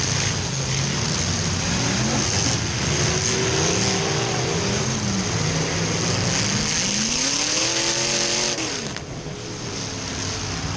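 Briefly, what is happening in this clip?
Demolition derby cars' V8 engines, heard from the roof of one of the cars, revving up and dropping back again and again, several revs overlapping.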